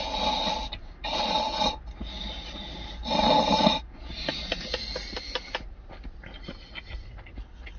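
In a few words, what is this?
slurping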